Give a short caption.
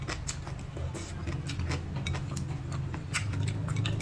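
Eating sounds: wooden chopsticks clicking and scraping against a ceramic rice bowl, many small sharp clicks.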